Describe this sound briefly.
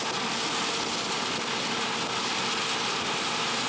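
1978 John Deere 6600 combine harvesting corn: the engine and threshing machinery run steadily with a constant hum under a dense mechanical rush.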